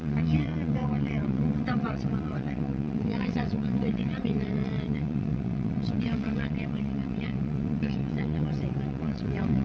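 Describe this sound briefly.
Steady engine hum and road noise inside a moving vehicle.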